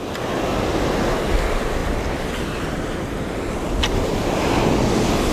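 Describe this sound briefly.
Surf breaking and washing up the beach, with wind buffeting the microphone in a deep rumble.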